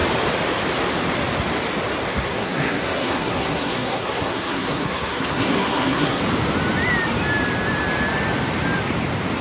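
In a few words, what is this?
ocean waves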